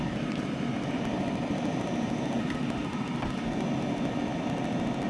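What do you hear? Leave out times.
Steady whooshing of a workbench blower fan running continuously, with a couple of faint small clicks from handling the circuit board.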